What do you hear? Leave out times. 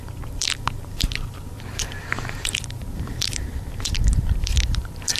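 Close-miked kisses and lip smacks pressed right against a Tascam handheld recorder's microphones.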